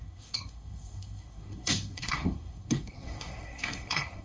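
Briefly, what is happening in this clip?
Orange toy slime being stretched and squeezed in the hands, giving a handful of short, sharp clicks and pops.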